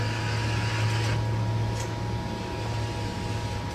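A dry-erase marker drawn across a whiteboard in two long strokes, a soft scratchy hiss, over a steady low hum in the room.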